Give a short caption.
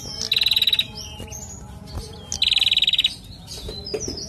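Male prenjak, a small songbird, calling over and over.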